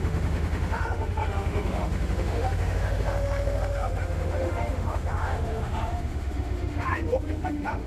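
Small wooden tour boat's engine running with a steady low rumble, dropping in pitch and level near the end as the boat slows to come alongside the jetty.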